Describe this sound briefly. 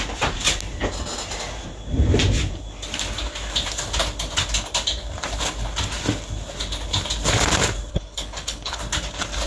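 Thin black plastic bag rustling and crackling in uneven flurries as a kitten squirms and scrambles about inside it.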